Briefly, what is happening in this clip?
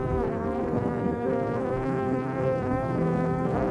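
Electric motor and propeller of a Parrot Disco fixed-wing drone buzzing in flight.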